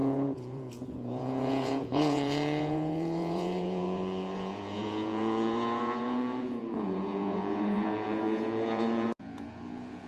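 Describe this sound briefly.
Racing car engine driven hard on a slalom run, its pitch repeatedly climbing under acceleration and falling as it lifts off.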